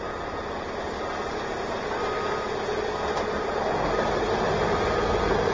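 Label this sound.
engine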